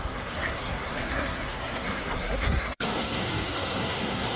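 Steady rushing of water and rain in a flooded street, with a couple of brief low thumps. About three seconds in it cuts abruptly to a steadier, hissier water noise.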